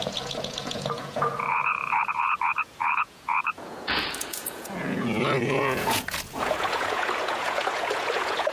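A run of about five short animal calls, then a sudden loud noise with a wavering sound after it, then a shallow forest stream rushing over stones for the last few seconds.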